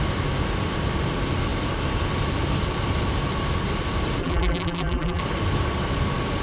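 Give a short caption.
Steady background rumble and hiss with a faint steady high tone running through it; no distinct events.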